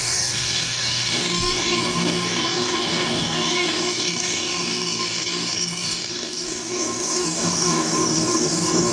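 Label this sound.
angle grinder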